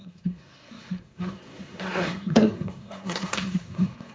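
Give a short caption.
Plastic shrink-wrap being picked at and torn off a cardboard trading-card hobby box: scattered crinkles, scratches and small clicks under the fingers, over a faint steady hum.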